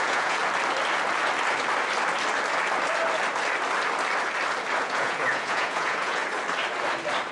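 A large audience of students clapping together in sustained applause. A crowd shout is dying away in the first moment.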